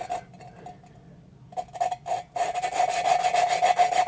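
A valve being lapped into its seat in a Citroën 2CV 425 cylinder head: a lapping stick is spun back and forth between the palms, grinding the valve against the seat through lapping paste with a gritty rasp and a ringing scrape. A few short strokes, a pause of about a second, then the strokes pick up and run on continuously through the second half.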